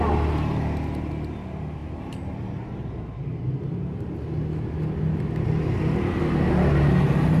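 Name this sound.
traffic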